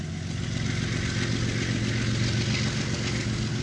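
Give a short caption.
Long freight train of covered goods wagons rolling past close by: a steady rumble and clatter of wagon wheels on the rails.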